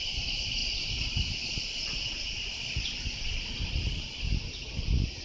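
Steady chorus of summer cicadas, a continuous high-pitched buzz, over an irregular low rumble on the microphone.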